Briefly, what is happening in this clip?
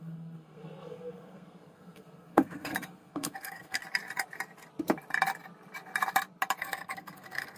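Rusty sheet-metal parts of an old kerosene hurricane lantern handled and turned over by hand: irregular metal clinks, rattles and knocks, with a few sharper knocks standing out.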